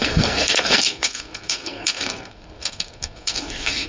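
A few light metallic clinks and clicks from old steel hand tools and a steel tape measure being handled, the sharpest about a second in, with some brief scuffing.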